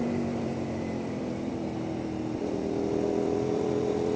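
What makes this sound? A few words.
motorcycle engine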